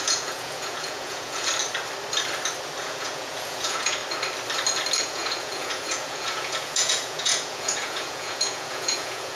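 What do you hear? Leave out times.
Counterweight rod of an Orion AstroView EQ mount being worked into place by hand.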